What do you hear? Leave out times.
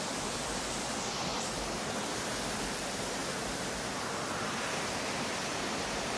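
Waterfall water rushing and splashing steadily down stepped rock terraces.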